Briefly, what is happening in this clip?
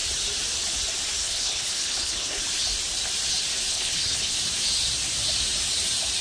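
Mountain-valley nature ambience.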